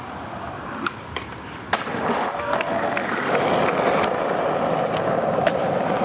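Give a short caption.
Skateboard wheels rolling on hard ground, with several sharp clacks of the board.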